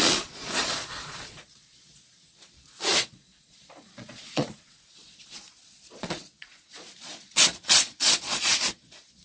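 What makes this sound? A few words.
bread peel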